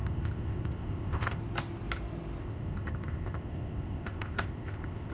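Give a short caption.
Irregular sharp clicks and light taps of a laptop motherboard being handled and seated into its plastic bottom case, with cable connectors pressed in, over a steady hum.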